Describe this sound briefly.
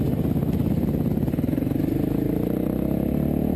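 Motocross bike engine revving hard as it is raced.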